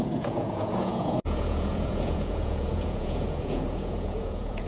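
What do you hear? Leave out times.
Skateboard wheels rolling on an asphalt path, the rumble growing louder as the rider comes close and passes.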